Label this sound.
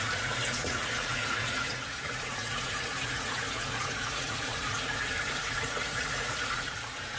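water tap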